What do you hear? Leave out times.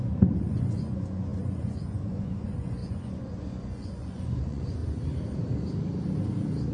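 Outdoor ambience of steady street-traffic rumble that swells at times.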